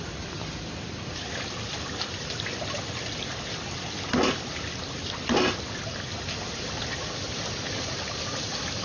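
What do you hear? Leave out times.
Steady trickle of running water, with about a dozen sharp knocks over it.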